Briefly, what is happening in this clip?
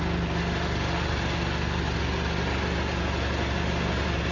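2017 BMW F800GS Adventure's parallel-twin engine idling steadily just after start-up.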